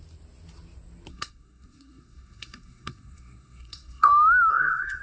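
A loud whistle about four seconds in: one tone that slides up, then warbles for about a second and a half before stopping. Before it, faint clicks and crinkles as Mentos rolls are unwrapped.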